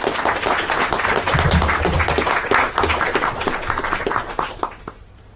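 Audience applauding: dense clapping that starts at once and thins out, dying away about five seconds in.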